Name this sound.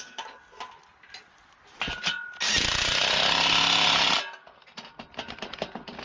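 impact wrench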